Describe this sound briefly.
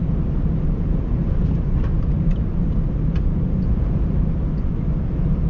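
Scania 590S truck's straight-six diesel engine and road noise heard from inside the cab while driving at a steady pace: an even, low drone. A few faint clicks are heard now and then.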